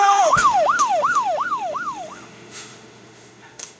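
Police siren in fast yelp mode, its pitch sweeping rapidly up and down about three times a second, with a short steady horn blare at the start; it fades away about two seconds in.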